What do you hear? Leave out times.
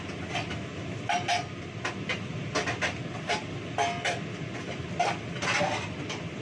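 Steady whooshing hum of a kitchen exhaust fan.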